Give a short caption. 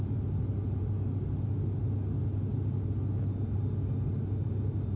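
Turboprop airliner's engines and propellers heard inside the passenger cabin: a loud, steady low drone that does not change.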